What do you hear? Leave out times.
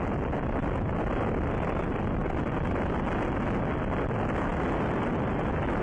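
Loud, steady wind rush over the microphone, mixed with the motorcycle's engine and road noise at highway cruising speed.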